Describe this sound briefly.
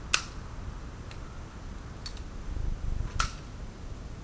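Small, sharp clicks from a 4.5 mm pellet pistol being handled.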